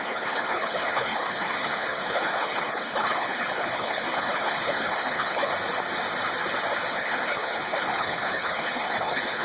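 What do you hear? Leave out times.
Small garden pondless waterfall: water splashing steadily down several stacked rock ledges and running over stones below.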